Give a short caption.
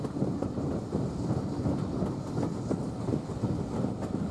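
Steam-hauled passenger train running at speed, heard from a carriage window behind a BR Standard Class 4 2-6-4T tank engine: a steady loud rumble, dense with small irregular knocks of the wheels on the track.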